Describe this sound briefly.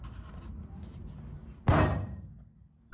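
Large kitchen knife cutting a raw rack of lamb ribs into single ribs on a thick wooden chopping board: sharp thunks as the blade goes through and strikes the wood, four in quick succession and two more later, with scraping and slicing through meat between them.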